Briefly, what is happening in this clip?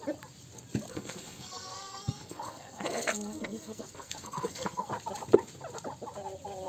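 A flock of chickens clucking and calling over one another as they feed, with scattered short taps and clicks.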